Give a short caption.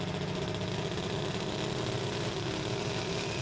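John Deere Light Limited Super Stock pulling tractor's engine run hard at a steady high pitch under the load of the sled.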